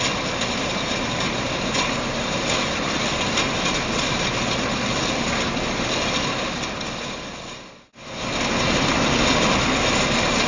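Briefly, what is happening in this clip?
Canning-line machinery running steadily, with frequent small clicks and clinks of metal cans jostling along a conveyor.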